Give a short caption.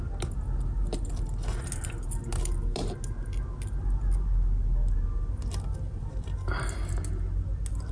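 Small metal jewellery clicking and jingling as fingers work a snagged earring free of a tangled chain. It is a run of light ticks with a few sharper clicks.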